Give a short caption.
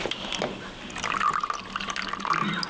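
A couple of clicks.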